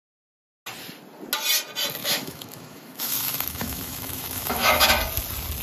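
After about a second of silence, egg-dipped sandwiches sizzle as they fry in butter on a flat top griddle, while a metal spatula scrapes across the griddle's steel surface a few times as it slides under and lifts them.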